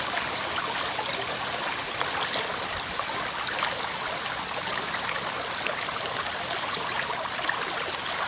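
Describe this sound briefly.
Shallow river water running over a gravel riffle: a steady rush of flowing water with faint splashing.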